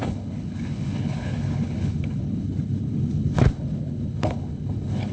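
Baitcasting reel retrieving line, a steady low whir, with a sharp click about three and a half seconds in and a lighter one a second later.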